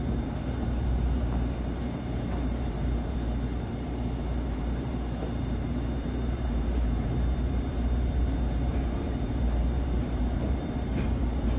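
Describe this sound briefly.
Interior sound of a SEPTA Kawasaki light-rail trolley car pulling away from a stop and rolling along street track: a steady low rumble from the car's motors and running gear, with faint constant hum tones.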